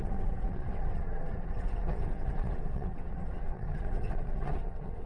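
Loader's engine running steadily at a constant throttle as the machine drives over a dirt track.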